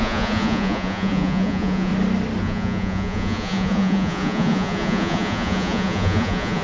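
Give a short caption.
Boat motor running steadily under way.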